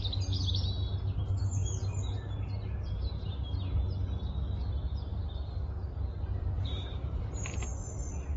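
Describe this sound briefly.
Several birds singing and chirping from the surrounding trees, with many short trills and chirps overlapping, over a steady low rumble.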